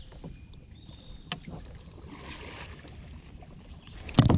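Handling noise in a plastic kayak as a bluegill is laid on a fish measuring board: small clicks over a quiet background, one sharp click about one and a half seconds in, and a louder knock against the hull near the end.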